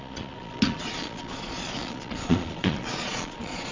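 Leather edge beveler shaving along the edge of a vegetable-tanned leather strap: faint scraping, with a few sharper strokes about a second in and again between two and a half and three seconds.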